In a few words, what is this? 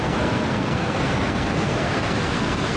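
ocean surf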